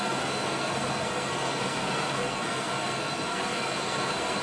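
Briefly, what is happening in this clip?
Steady drone of an LC-130H Hercules' four turboprop engines and propellers, heard from inside the flight deck in flight.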